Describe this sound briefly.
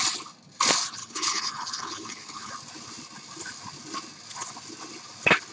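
Small wire bingo cage being spun by hand.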